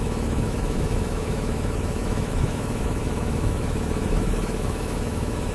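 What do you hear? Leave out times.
Boat engine idling steadily over a constant hiss of wind and water.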